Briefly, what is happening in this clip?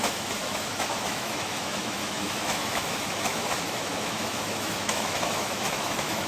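Train of passenger coaches rolling past, the wheels clattering steadily over the rail joints.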